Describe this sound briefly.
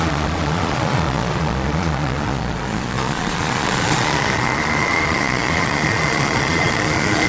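Inside a 1953 ex-Oslo SM83 tram (A51 no. 210).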